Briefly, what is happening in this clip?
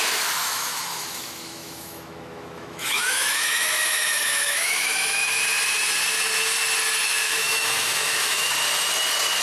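Electric drill spinning a Forstner bit, milling the raised tread off aluminium diamond plate around a bolt hole so a washer will sit flush.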